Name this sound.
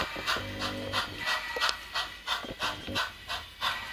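model locomotive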